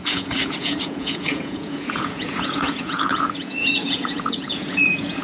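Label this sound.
bird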